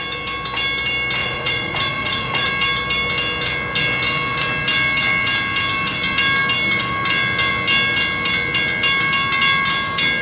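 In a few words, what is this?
railroad bell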